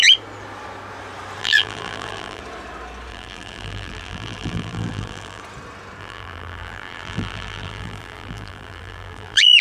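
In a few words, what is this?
cockatiel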